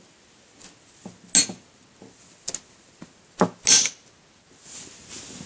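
Light handling noise: a few sharp clicks and taps, the loudest a double click just before the four-second mark, then a soft rustle near the end.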